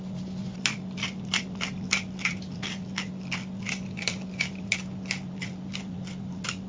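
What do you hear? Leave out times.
Hand-twisted pepper mill grinding black pepper.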